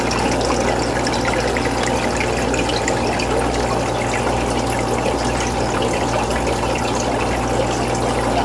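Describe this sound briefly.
Aquarium water circulating: a steady trickling, bubbling rush of water over a low, constant hum from the tank's running equipment.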